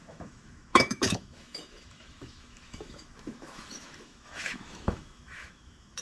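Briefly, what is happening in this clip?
Blown-glass flower stems clinking against one another and against a ceramic teapot as they are handled. There are a string of short, sharp clinks.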